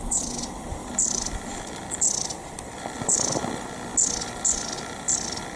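Long-tailed tit (shima-enaga) giving a series of short, thin, very high calls, each dropping slightly in pitch, about one a second.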